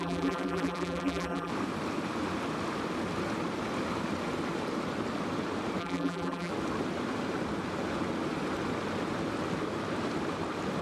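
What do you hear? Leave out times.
Small forest stream running over mossy rocks.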